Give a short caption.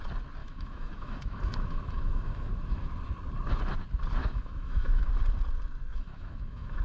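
Mountain bike ridden fast down a dry dirt trail: a steady rush of wind on the microphone over the tyres rolling on dirt and the bike rattling, with a few sharp knocks from bumps in the trail.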